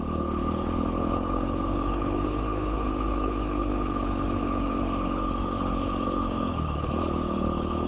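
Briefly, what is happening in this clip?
2012 Yamaha WR450F's single-cylinder four-stroke engine running at a steady, moderate throttle, with a steady high whine over it and a few brief dips in pitch as the throttle is eased.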